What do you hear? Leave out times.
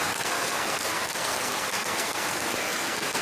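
Steady rain falling, a dense even hiss sprinkled with many sharp drop ticks.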